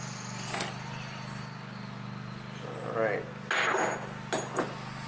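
Heavy steel clutch parts from a power director clutch clinking together as the splined center is set down on the bench: a cluster of sharp metal clinks about three and a half seconds in, then two lighter clinks about a second later.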